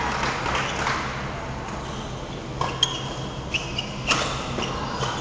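Badminton rally: rackets striking the shuttlecock several times, starting about two and a half seconds in, each hit a sharp crack with a short ringing ping from the strings.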